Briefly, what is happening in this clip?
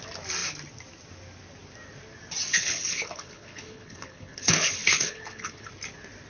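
Aluminium bowls and a metal cooking pot clinking and knocking, with splashes as soaked rice and water are tipped into the pot and stirred with a metal ladle.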